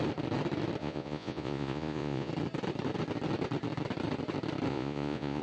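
Ground fireworks going off with a dense, continuous stream of rapid crackles and pops.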